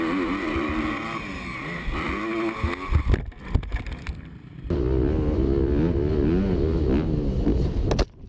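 Dirt bike engine running hard on a motocross track, its pitch wavering with the throttle, recorded on board. A few sharp knocks come about three seconds in. After a cut about four and a half seconds in, another dirt bike engine runs steadily until the sound drops off abruptly near the end.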